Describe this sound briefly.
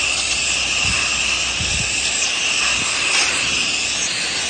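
Pressure-washer wand spraying a house-wash cleaning mix of about 1% onto the deck boards to soak them down.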